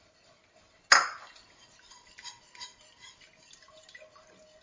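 Wire whisk stirring milk into a roux in an enameled cast-iron Dutch oven, with small light ticks of the whisk against the pot. A single sharp knock with a short ring comes about a second in.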